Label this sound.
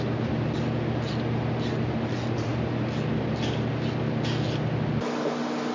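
ratchet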